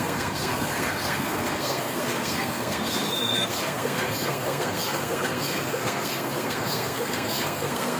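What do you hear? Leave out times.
Small sheet-fed offset printing press running, a steady rhythmic mechanical clatter.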